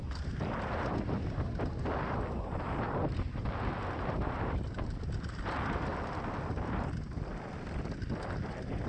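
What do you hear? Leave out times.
Heavy wind buffeting on the microphone during a fast mountain-bike descent: loud, gusting noise over a constant low rumble.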